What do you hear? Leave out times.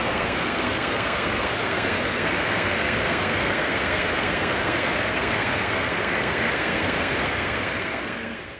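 Waterfall on the Rio Corgo, water rushing in a loud, steady roar.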